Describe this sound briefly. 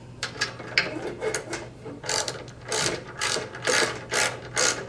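Socket ratchet wrench clicking in short, uneven runs as bolts are driven back into a snowblower's chute gearbox support bracket.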